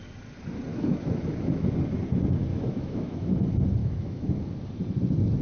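Thunder rumbling low, starting about half a second in and rolling on in uneven swells.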